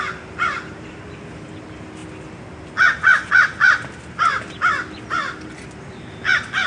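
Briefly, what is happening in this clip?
Crow cawing in bouts of several quick caws.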